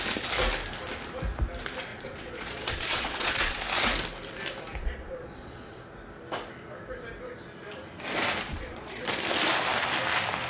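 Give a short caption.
Foil wrappers of Bowman baseball card packs crinkling as they are torn open, with cards handled between packs.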